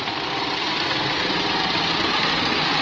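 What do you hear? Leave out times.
Massey Ferguson 385 tractor's four-cylinder diesel engine running steadily while the tractor pushes sand with its front blade.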